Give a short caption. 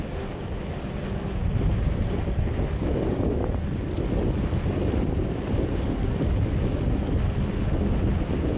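Wind buffeting the microphone of a camera riding on a moving bicycle.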